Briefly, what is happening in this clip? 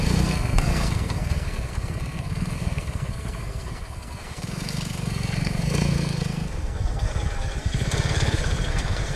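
Motorcycle engine running at low speed on a rough dirt track, the throttle rising and easing off.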